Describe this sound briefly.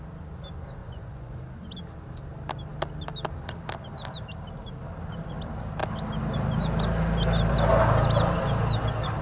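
Domestic chicken chicks peeping: many short high peeps scattered throughout, over a low rustling rumble that swells at times.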